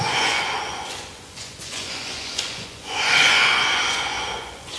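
A man breathing through the nose during a kettlebell warm-up, three long, hissing breaths: one at the start, one about three seconds in and one at the end.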